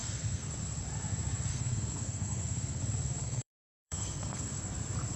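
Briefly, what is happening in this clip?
Wind rumbling on the microphone, with a thin steady high-pitched whine above it and a few faint ticks.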